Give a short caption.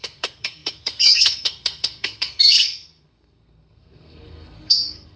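Lovebird ngekek.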